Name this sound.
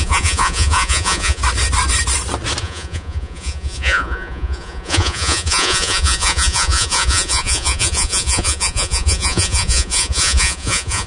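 rubbing glitter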